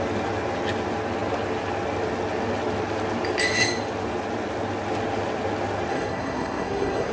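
Tomato sauce simmering in a frying pan, a steady bubbling hiss. About three and a half seconds in there is a single short ringing clink as a spoon knocks against the pan or a cup.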